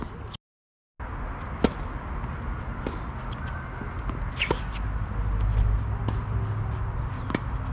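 Tennis balls struck by rackets and bouncing on a hard court during a rally: a run of sharp pops, the loudest about one and a half seconds in, over a low outdoor rumble. The sound drops out completely for half a second about half a second in.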